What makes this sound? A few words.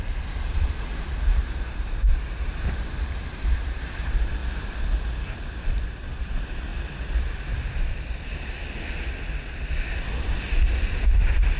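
wind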